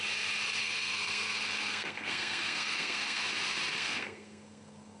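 Claymore rebuildable dripping atomiser (RDA) hissing as air is drawn through its fully open airflow into the coil chamber during a long, tight direct-lung drag. There is a brief break about two seconds in, and the hiss stops about four seconds in.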